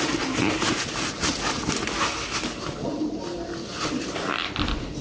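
Paper napkin rustling and crinkling as it is handled and wiped across the mouth, with a sharp crinkle about half a second in.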